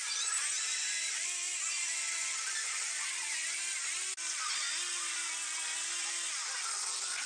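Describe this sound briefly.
Chainsaw cutting into a wooden log, its engine pitch rising and falling as the throttle is worked under load. The sound jumps abruptly several times.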